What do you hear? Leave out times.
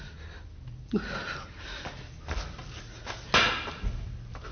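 A scuffle in a small room.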